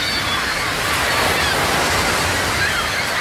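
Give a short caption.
Sea waves washing steadily.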